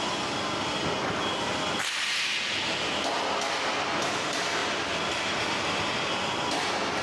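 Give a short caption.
Steady mechanical running noise of a stainless-steel multi-tier belt cooling conveyor, with scattered sharp clicks and knocks.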